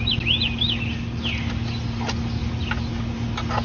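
A small songbird singing a quick twittering phrase that ends with a falling note, fading out about two seconds in. Then a few light sharp clicks from the plastic housing of the weather sensor unit as it is closed up and handled.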